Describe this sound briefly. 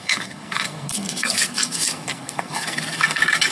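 A toothbrush and scouring pad scrubbing plastic motorbike lamp lenses in soapy water.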